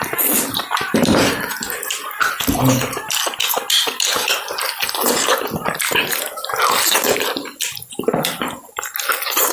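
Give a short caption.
Close-miked eating: wet chewing, smacking and biting as mutton head curry with rice is eaten by hand, meat pulled off the bone in irregular bites.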